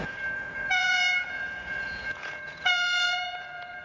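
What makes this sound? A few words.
train horn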